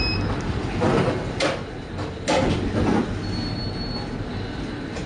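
Passenger elevator's steady hum, with two sharp clunks less than a second apart as its sliding doors open.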